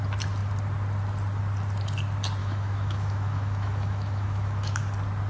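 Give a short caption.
Close-up mouth sounds of a person chewing and biting dal poori with potato curry, with irregular small wet clicks and smacks. A strong steady low hum runs underneath.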